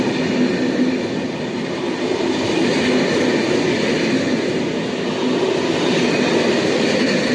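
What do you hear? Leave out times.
SNCF BB 22200 electric locomotive and its train of TER passenger coaches running past.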